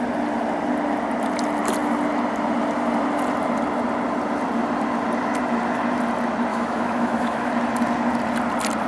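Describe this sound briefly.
Trillium-class self-unloading lake freighter passing close by, with a steady low hum from its machinery over the rush of its wash on the water.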